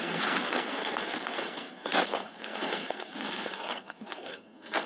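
Footsteps and rustling through dense undergrowth and leaf litter, leaves brushing and twigs crackling, with a louder crack about two seconds in. A steady high-pitched insect drone runs underneath.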